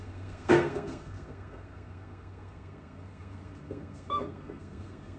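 KONE MonoSpace elevator car: the doors shut with one loud thud about half a second in, then two short button presses, each with a brief beep, near the end, over a steady low hum.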